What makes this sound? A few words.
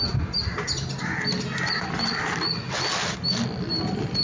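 paper pages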